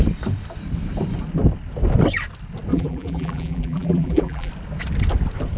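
Gusty wind buffeting the microphone, with choppy water slapping and knocking against the hull of a small boat.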